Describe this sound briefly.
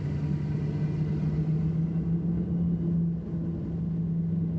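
Let L-410 Turbolet's twin turboprop engines and propellers at take-off power, heard from inside the cabin through the take-off run and lift-off. A loud steady drone with a strong low tone that barely changes in pitch.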